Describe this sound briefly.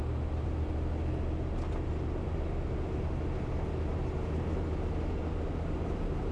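MAN 4x4 truck's diesel engine running steadily as the truck drives along the road, a loud continuous low drone.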